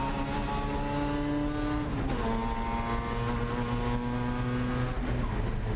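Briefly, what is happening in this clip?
The 13B rotary engine of a 1982 Mazda RX-7 race car, heard from inside the stripped cabin, running hard at full throttle.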